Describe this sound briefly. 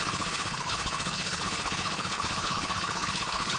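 Small engine running steadily while it drives a belt-driven chaff cutter's flywheel and blades as green fodder is fed in to be chopped.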